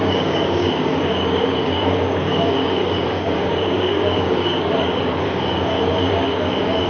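Banana fritters deep-frying in hot oil in a karai, a steady sizzle. Insects chirp in the background: a high pulsing trill and a lower chirp that comes and goes.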